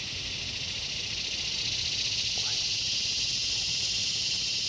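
Steady, high-pitched buzzing chorus of swamp insects, swelling louder about two seconds in.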